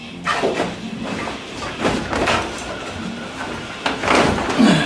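Worn fabric convertible soft top being pulled and dragged off its frame: three bouts of rustling and scraping, the last and loudest about four seconds in.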